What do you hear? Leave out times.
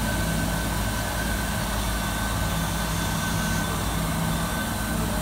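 Steady hum of commercial kitchen machinery: a low drone with a constant high-pitched whine over it, unchanging throughout.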